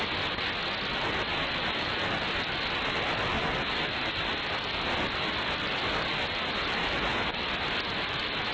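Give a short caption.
Steady, loud rushing hiss of water picked up by a camera underwater, with no breathing rhythm or separate bubble bursts.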